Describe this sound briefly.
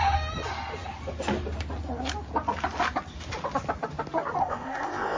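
Chickens clucking.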